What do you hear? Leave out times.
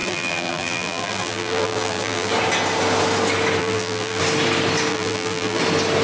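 Vertical form-fill-seal packaging machines running on a factory floor: continuous mechanical clattering and knocking.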